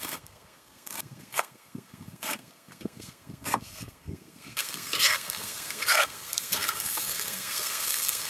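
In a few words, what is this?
knife chopping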